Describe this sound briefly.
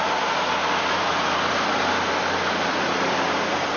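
Heavy-haulage Kenworth trucks pulling oversize loads past at low speed: the diesel engines run steadily, their note stepping up and down a few times as they pull away, over a constant rumble of tyres and traffic.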